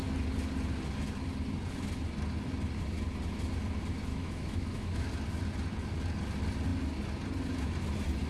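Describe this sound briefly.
Scania DC9 diesel engine of a Scania N230UD OmniCity bus driving along, heard from inside the passenger saloon: a steady low drone mixed with road and body noise.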